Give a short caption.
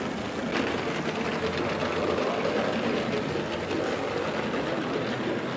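Old tinplate toy train running on tinplate track: a steady whir from its electric motor with the wheels rattling over the rails.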